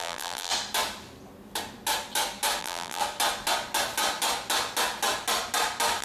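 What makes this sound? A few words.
spoon on plate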